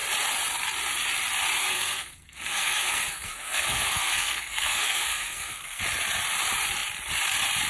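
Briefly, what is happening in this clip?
Frankford Arsenal rotary media separator turned by hand crank, its drum full of 9mm brass casings and stainless steel tumbling pins rattling as they tumble, the pins falling out through the slots.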